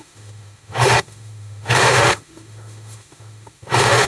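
Domestic sewing machine stitching a zigzag seam through knit fabric in three short bursts, each well under half a second, over a low steady hum.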